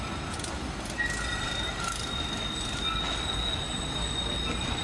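Tram's steel wheels squealing on a curve of street track: several high, steady squeal tones over a low rolling rumble.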